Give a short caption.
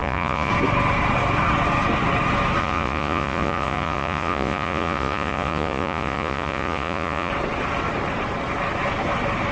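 Small Yamaha motorcycle engine running steadily at city cruising speed, with road and wind noise.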